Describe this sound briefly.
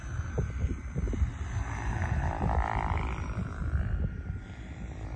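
SAB Kraken 700 electric RC helicopter in flight: rotor whoosh and the whine of its brushless motor.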